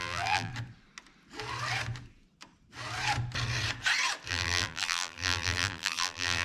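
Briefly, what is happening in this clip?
Chainsaw chain being hand-filed while clamped on its bar in a bench vise: scraping file strokes across the cutter teeth.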